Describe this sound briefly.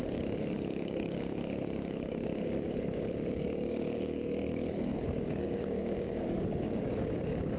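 Clone kart's single-cylinder four-stroke engine running hard at race speed, heard from the kart itself, its pitch climbing slowly along the straights and dropping back into the corners, several times over.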